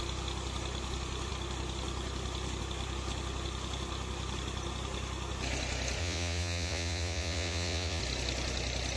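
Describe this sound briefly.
Tractor diesel engine running steadily at a fast idle, driving a tubewell pump through a flat belt and pulley.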